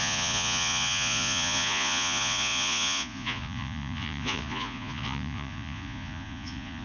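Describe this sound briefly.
Cordless power saw cutting through PVC pipe.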